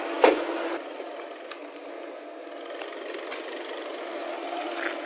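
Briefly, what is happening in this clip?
Maruti Suzuki S-Presso's small engine running at low speed as the car rolls slowly forward.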